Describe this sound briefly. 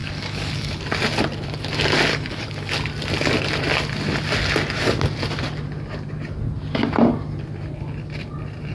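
Plastic bubble wrap crinkling and rustling as it is pulled off a small cardboard box by hand.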